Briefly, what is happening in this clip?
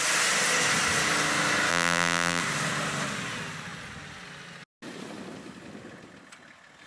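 Nissan Patrol off-roader's engine revving hard under load as it climbs a muddy slope. It comes in two spells of revving with the pitch rising and falling, and a brief break in between.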